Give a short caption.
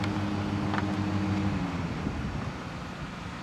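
A nearby engine or motor holds a steady hum.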